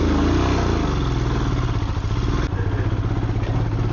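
Motorcycle engine running, its pitch rising and falling with the throttle in the first second or so, then running more steadily after an abrupt change about two and a half seconds in.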